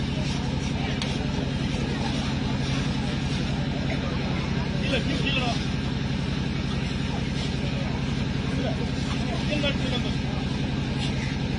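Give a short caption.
A steady low drone, like a running motor, under faint distant voices from the crowd and players.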